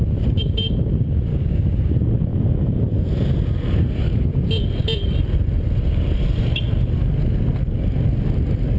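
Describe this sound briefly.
Steady rumble of a moving motorbike and wind on its camera microphone, riding through city traffic, with a few short horn toots from the traffic.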